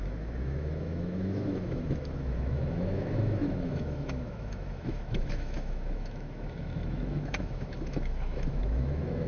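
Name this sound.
car engine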